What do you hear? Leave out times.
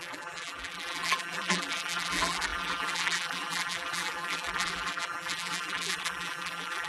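Chunks of beef brisket searing in hot oil in a frying pan.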